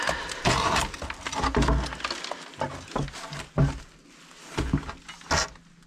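Wooden plank being handled and shoved into place against brick and stone, giving a run of irregular knocks and scrapes with rustling in between; the sharpest knock comes about four seconds in.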